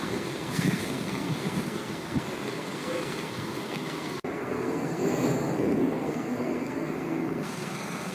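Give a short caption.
Wind gusting over the microphone outdoors: a rumbling, rising and falling noise with a few faint knocks.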